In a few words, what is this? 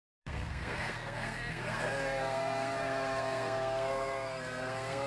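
snowmobile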